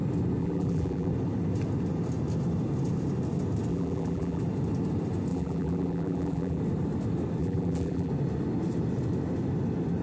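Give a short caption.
Steady roar of jet engines and airflow heard inside the cabin of an Airbus A321-211 with CFM56 engines in flight.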